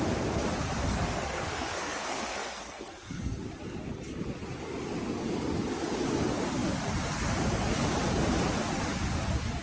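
Small waves washing onto a sandy shore, with wind buffeting the microphone as a low rumble. The noise dips briefly about three seconds in, then picks back up.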